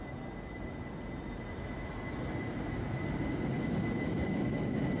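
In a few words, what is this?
electric train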